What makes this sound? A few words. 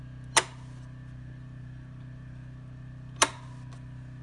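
transfer switch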